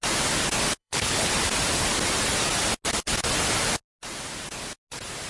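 Television static hiss, chopped by brief dropouts about once a second, dropping quieter about four seconds in.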